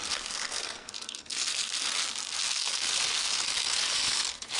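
Clear plastic bag around a camera lens crinkling and rustling as it is handled and lifted out of its cardboard box. It is quieter at first, then loud and dense from about one and a half seconds in, with a brief break near the end.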